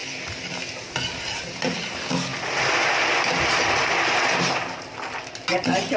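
A metal ladle stirring liquid in a stainless steel stock pot: swishing and sloshing, loudest in the middle, with a few light clicks of the ladle against the pot.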